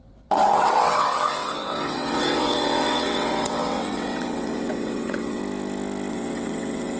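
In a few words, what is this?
coffee machine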